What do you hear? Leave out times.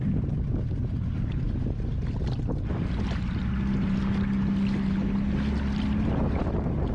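A boat's engine running under way.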